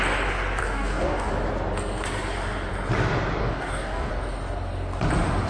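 A table tennis ball giving several scattered sharp clicks between points, over a steady hiss in a large echoing hall.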